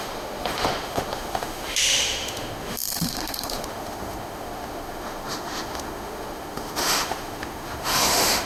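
Large sheet of paper being handled over a car: a sudden crinkle about two seconds in, a short burst of rapid ripping crackles about a second later, and softer rustling near the end as the excess paper is cut away.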